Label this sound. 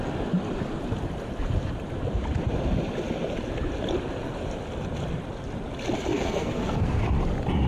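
water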